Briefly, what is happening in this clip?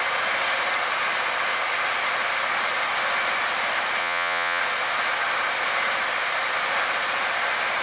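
Kymco People GT 300i scooter's single-cylinder four-stroke engine idling steadily.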